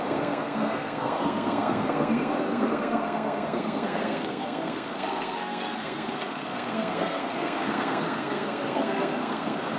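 Water showering from a sheet-metal hood and splashing steadily into a water-filled galvanised metal tub.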